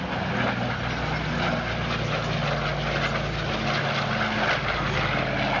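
Douglas DC-6 flying past, its four Pratt & Whitney R-2800 radial piston engines and propellers giving a steady, even drone.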